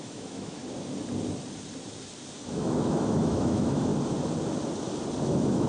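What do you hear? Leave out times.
Thunder rolling over steady rain.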